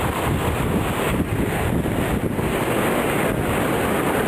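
Storm-surge surf rushing and churning as whitewater floods across the beach, under heavy wind buffeting the microphone. The noise is loud and steady.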